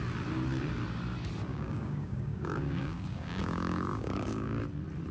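Motocross dirt bike engines revving, pitch rising and falling repeatedly as the bikes ride the track.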